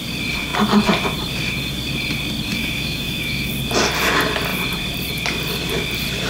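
Crickets chirping faintly in a steady, evenly pulsing trill, with two brief soft sounds about one and about four seconds in.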